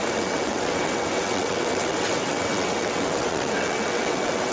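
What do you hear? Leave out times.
Kallfass packaging machine running with its seal bar malfunctioning: a steady mechanical din with a faint high whine that comes and goes and a few light clicks.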